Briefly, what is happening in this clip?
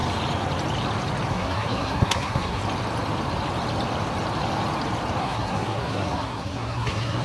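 Steady trickling and splashing of water running into a garden pond.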